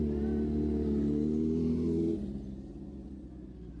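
Motor vehicle engine running close by with a steady engine note that cuts off abruptly about two and a half seconds in, leaving a low traffic rumble.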